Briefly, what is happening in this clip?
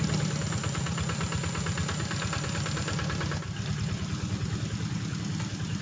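A small engine running steadily with a fast, even beat and a high wavering whine above it.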